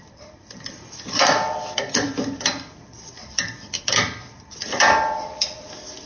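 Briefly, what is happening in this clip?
Irregular metal clinks and clanks of a steel caliper piston spreader tool being fitted and worked against a four-piston front brake caliper and its pads.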